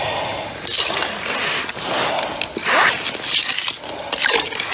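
Irregular scraping and crunching of snow and ice in a handful of separate strokes.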